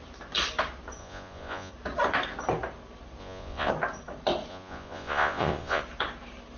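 A long Starlink cable being handled and uncoiled by hand: irregular rustles, scrapes and light knocks as it moves and touches the wooden tabletop.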